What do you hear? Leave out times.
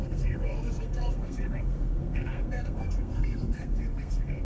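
Road and engine noise inside a moving car's cabin.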